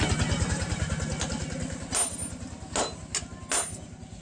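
Sledgehammer blows on red-hot axe steel over a steel post anvil: about six sharp, ringing strikes, roughly one every 0.7 s. Under them the steady throb of a small engine fades out by the end.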